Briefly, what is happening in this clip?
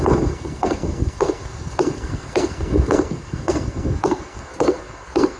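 Axe chopping into a fallen tree limb.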